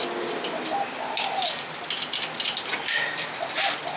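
Light metallic clicks and clinks from handling a hub-centric wheel spacer and loose wheel nuts, the loudest a couple of sharp clinks with a brief ring. A few short bird calls sound behind them.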